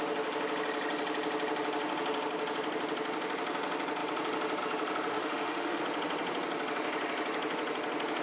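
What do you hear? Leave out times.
Foundation drilling rig at work, running steadily with an even mechanical drone that carries a few constant hum tones.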